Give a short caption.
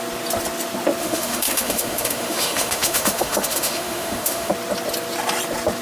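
Scattered small clicks and taps of hands working a hydraulic brake hose fitting at the handlebar brake lever, over a steady hum.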